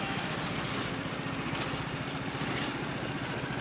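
Go-kart engine running steadily at an even pitch as the kart drives round the track.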